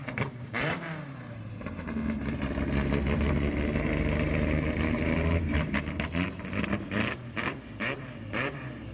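A car engine revving, its pitch climbing about a second in and holding strong for a few seconds before easing off, with rough crackling noise around it.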